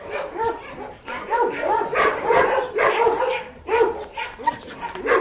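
Dogs barking and yipping in quick succession, short high calls following one another about two to three times a second.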